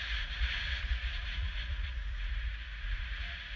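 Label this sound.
skis on snow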